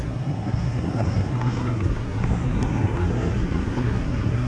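Busy street ambience: a steady low rumble of traffic and crowd noise with a few faint clicks. The sound drops out for an instant just after the start.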